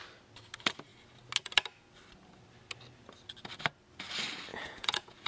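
Scattered sharp clicks and taps of a laptop in a plastic hard case being handled and settled on an aluminium stand, with a short brushing rustle just before a last cluster of clicks near the end.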